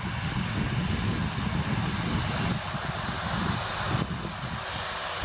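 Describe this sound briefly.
Jet engines of a Boeing 737 freighter taxiing at low thrust: a steady low rumble with a hiss and a high whine.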